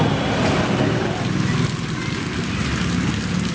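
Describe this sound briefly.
Floodwater splashing as people wade and a bicycle rides through a flooded street.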